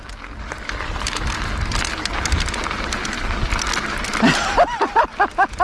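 Mountain bike rolling fast down a gravel road: a steady rough noise of tyres crunching over gravel with many small clicks and rattles. About four and a half seconds in, the rider breaks into a quick run of laughter.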